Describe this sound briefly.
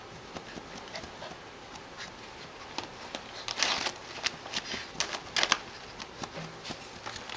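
Irregular crinkling, rustling and sharp clicks as a Shih Tzu paws at and pushes a flexible corrugated plastic tube, coming in short flurries a few times with quieter gaps between.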